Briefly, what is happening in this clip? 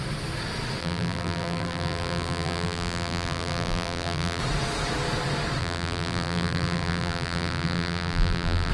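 Steady road and engine noise of a moving car.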